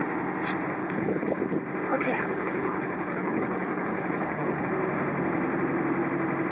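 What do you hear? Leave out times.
Steady wind blowing across the microphone, with a vehicle engine running underneath.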